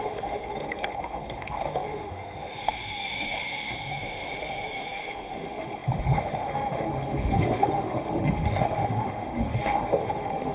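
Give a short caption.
Scuba regulator breathing heard underwater.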